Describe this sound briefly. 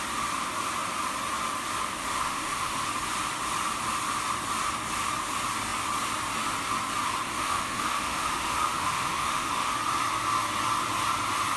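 Jonsen Sander SD300-WJS+3D wet deburring machine running, its planetary disk brush heads spinning over the parts on the magnetic conveyor.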